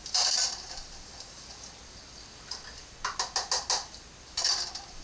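Hard plastic clicks and clatter from a small food processor's bowl and lid being handled and twisted off the motor base. The sound comes in a few short bursts, with a quick run of clicks a little past three seconds in. The motor is not running.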